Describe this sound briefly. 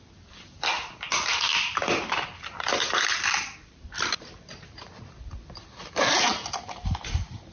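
Small plastic topping containers being handled and emptied: sharp plastic clicks and snaps of lids, and several short rattling, rustling stretches of glitter, clay sprinkles and confetti being shaken and poured out.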